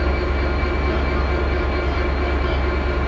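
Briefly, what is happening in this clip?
Diesel train engine idling steadily: a constant hum with several held tones over a deep rumble.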